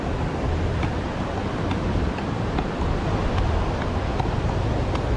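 Steady beach ambience: surf washing on the shore, with wind rumbling on the microphone and a few faint short clicks.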